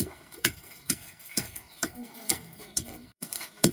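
Knife chopping on a cutting board: sharp, evenly spaced strokes about two a second.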